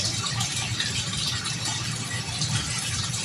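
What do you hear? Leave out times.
Pond water running and splashing steadily, with many small splashy ticks and a low steady hum underneath.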